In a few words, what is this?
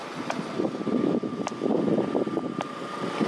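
vehicle engine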